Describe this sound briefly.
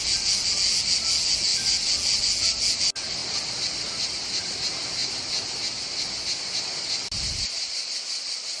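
A dense chorus of cicadas: a shrill, high buzz with a fast pulse that holds steady throughout.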